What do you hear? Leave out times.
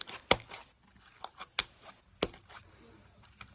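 Slime being spread and stretched by hand, giving irregular sharp pops and clicks.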